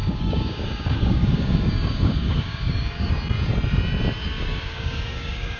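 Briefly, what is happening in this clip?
The twin 2212 brushless electric motors and pusher propellers of a home-built RC airplane whine as it flies past, the pitch sliding up and down, under gusty wind noise.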